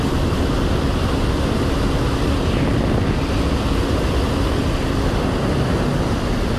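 KTM Duke 250 Gen 3's single-cylinder engine running steadily at high highway speed, under heavy wind rush on the microphone.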